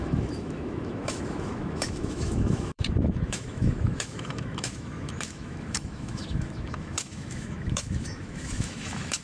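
A knife blade chopping at a freshly cut leafy branch, trimming off its twigs: a string of short sharp cracks, about one a second, over wind noise on the microphone.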